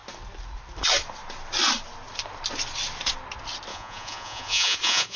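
Masking tape being pulled off the roll in short, loud rasping rips, four of them: one about a second in, one near two seconds, and two close together near the end.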